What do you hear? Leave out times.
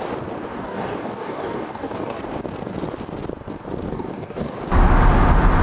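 Steady road noise from a moving car, heard with the camera held at the side window.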